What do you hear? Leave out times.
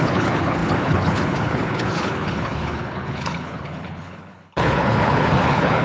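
Steady motorway traffic: cars and trucks passing in a continuous rush of engine and tyre noise.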